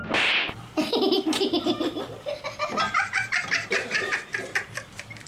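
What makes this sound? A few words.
laughter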